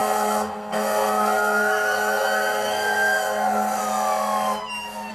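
Fire truck siren wailing: its pitch rises quickly, climbs slowly, then falls in a long slide and starts rising again near the end. A steady held tone sounds alongside it, breaking briefly about half a second in and stopping about four and a half seconds in.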